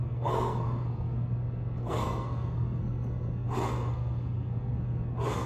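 A woman's short, forceful exhales, four of them about a second and a half apart, in time with her barbell repetitions. A steady low hum runs underneath.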